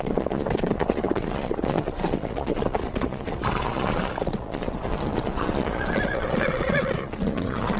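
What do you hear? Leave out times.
Hooves of a herd of Namib Desert horses clattering over hard desert ground.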